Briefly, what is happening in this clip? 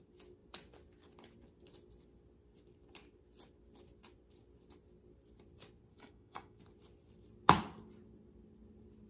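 A deck of playing cards being shuffled by hand before a card is drawn: a run of light, irregular card clicks and riffles.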